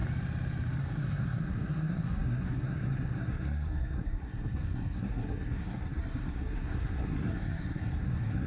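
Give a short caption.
Triumph Bonneville Street Twin's 900 cc parallel-twin engine running under way at low road speed, its revs rising and falling, heard from on the bike.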